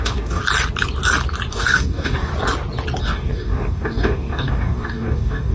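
A person chewing food close to the microphone: a quick run of soft crunches and wet mouth clicks, busiest in the first three seconds and fainter after.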